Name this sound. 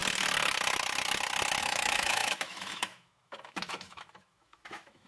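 impact wrench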